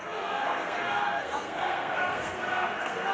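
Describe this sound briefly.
Referee's whistle.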